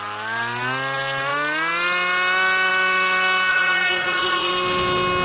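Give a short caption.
Brushless electric motor and 10x6 propeller of an FX-61 Phantom flying wing.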